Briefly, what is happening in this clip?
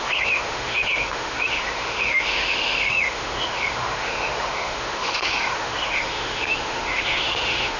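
Birds chirping: many short, high chirps in quick succession, over a steady background hiss.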